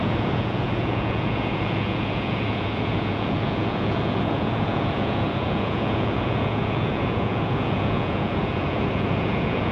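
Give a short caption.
Steady jet aircraft noise at an airport apron: an even rushing hiss that holds one level, with no rise or fall.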